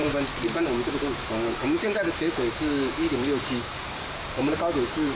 樹梅坪古道, 新北市瑞芳區 - Entrance to the ancient trail
Entrance to the ancient trail
Sonu PCM D100 XY